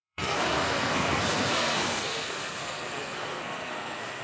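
Heavy rain pouring down in strong wind, a steady rushing noise. It starts abruptly after a brief silence, is loudest for the first couple of seconds, then eases slightly.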